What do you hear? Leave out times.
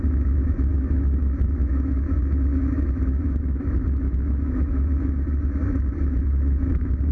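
Steady rush of wind buffeting a bike-mounted GoPro's microphone during a fast road-bike descent, heaviest in the deep low end, with the rolling noise of the bike on asphalt mixed in.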